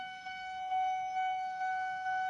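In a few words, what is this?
crossing bell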